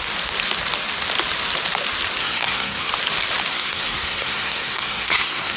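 Small fire of wet, frozen pine needles and twigs crackling and hissing: a steady hiss broken by scattered sharp pops, the loudest near the end. The hiss comes from the ice-coated needles, which catch poorly.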